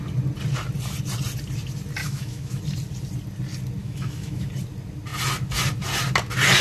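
Hands rubbing salt and sugar into raw pink salmon pieces, with scattered soft scratchy strokes. Near the end comes a denser, gritty scraping of a hand over salt crystals on a plastic cutting board. A steady low hum runs underneath.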